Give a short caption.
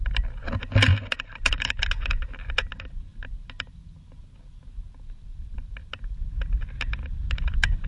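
Four-wheel-drive vehicle driving along a soft sand track. The engine rumbles.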